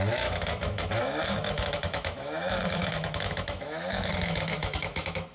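Volkswagen Golf GTI's turbocharged four-cylinder revved through a braided custom exhaust in repeated blips, the pitch rising and falling each time, with rapid crackling pops from the tailpipes. The sound cuts off abruptly near the end.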